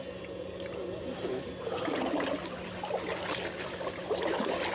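Shallow ditch water sloshing and trickling as electrofishing poles are pushed through it and someone wades, over a faint steady hum. A single sharp click comes about three and a half seconds in.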